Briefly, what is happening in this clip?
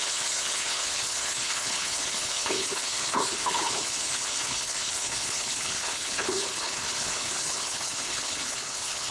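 Meat and bitter gourd sizzling as they are stir-fried in a non-stick wok, being browned, with a wooden spatula scraping and knocking against the pan now and then.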